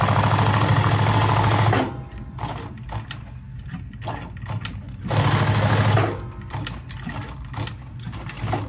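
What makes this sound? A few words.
sewing machine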